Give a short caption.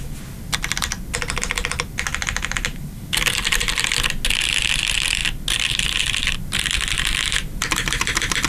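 Hex 3cv2 mechanical keyboard with Cherry MX Clear tactile switches, plateless, with GMK Norse keycaps, being typed on fast and continuously.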